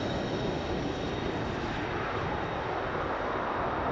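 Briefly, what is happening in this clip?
Twin rear-engined regional jet climbing away on take-off.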